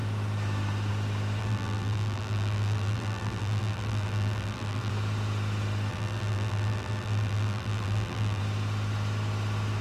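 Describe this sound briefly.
Caterpillar D3C LGP dozer's diesel engine running steadily, heard from the operator's seat.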